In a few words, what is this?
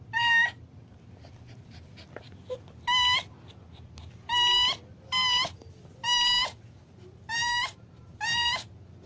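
cat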